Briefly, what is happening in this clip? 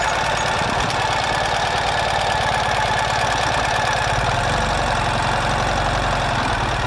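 Sidecar motorcycle's flat-twin engine running steadily under way, heard close up from the sidecar.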